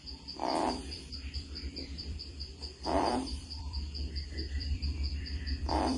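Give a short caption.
Night ambience of a steady high-pitched insect trill.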